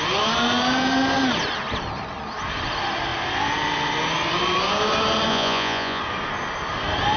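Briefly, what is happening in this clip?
Quadcopter FPV drone's motors and propellers whining, the pitch rising and falling with the throttle in three surges as it climbs and manoeuvres.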